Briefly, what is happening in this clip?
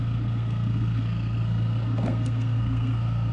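Small outboard motor running steadily at low trolling speed, a constant low hum, with a couple of faint knocks.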